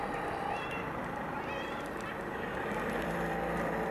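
A large outdoor bonfire burning, a steady rushing noise with occasional sharp crackles. About three seconds in a vehicle engine's low hum comes in and grows louder.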